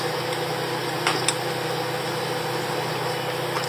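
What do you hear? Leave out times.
Steady low mechanical hum from a running kitchen appliance, with a few faint clicks.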